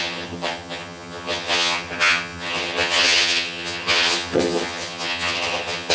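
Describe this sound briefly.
Claws of an African grey parrot and Bengal kittens clicking and tapping irregularly on a hardwood floor as they walk and play, with a few louder spells of scuffling.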